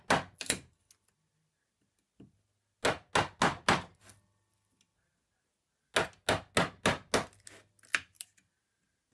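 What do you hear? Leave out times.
Wooden mallet striking a bench chisel to chop a notch out of a wooden block. The sharp knocks come in about six quick bursts of several strikes each, with pauses between.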